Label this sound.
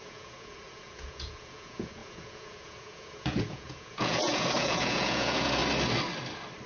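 food chopper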